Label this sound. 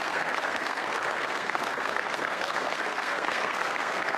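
applause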